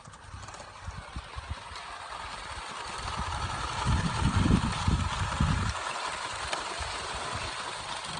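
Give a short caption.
Live-steam model of an LNER A4 locomotive running past on garden track.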